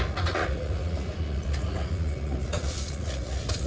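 Light metallic clinks of hand tools and motorcycle parts being handled, two sharper clinks within the first second and fainter scattered taps after, over a low steady hum.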